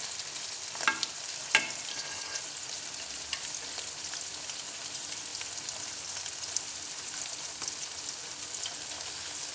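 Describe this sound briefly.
Shrimp with lemongrass and ginger frying in hot oil in a wok: a steady sizzle dotted with small crackling pops.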